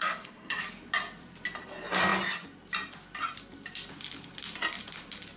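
Black mustard seeds and a dried red chilli crackling in hot oil in a non-stick frying pan, stirred with a spatula that scrapes and knocks against the pan, with a louder scrape a little over one and a half seconds in. The seeds are being fried until they give off their aroma.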